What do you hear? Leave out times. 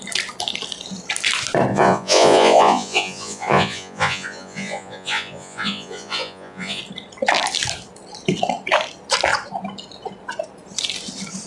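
Close-miked eating sounds: wet chewing and mouth smacks, with fingers squishing and mixing chole (spiced chickpeas) into torn bread on a plate. Irregular short wet clicks.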